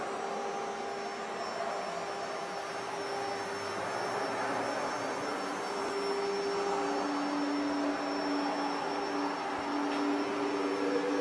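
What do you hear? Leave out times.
Air-cooled spindles of a twin-head CNC router running.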